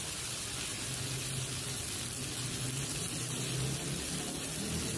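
Tomato sauce cooking in an aluminium wok, sizzling with a steady hiss; a low rumble that comes and goes sits underneath.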